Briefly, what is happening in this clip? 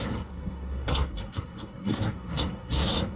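Felt-tip marker scratching and rubbing in short, irregular strokes on a porous white block as dots are drawn, with brief pauses between clusters of strokes. The marker is not writing properly.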